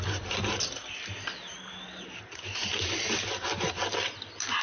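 Hands cracking and peeling boiled crab-leg and crawfish shells: scattered crackles and shell-rubbing scrapes, with one sharper crack about three seconds in.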